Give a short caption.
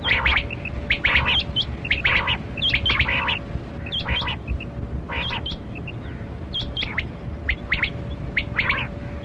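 Kali kirak quail (batera) calling.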